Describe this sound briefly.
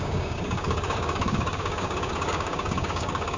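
Tractor diesel engines running steadily, the nearest a Swaraj 744 FE's, with an even, fast knocking beat.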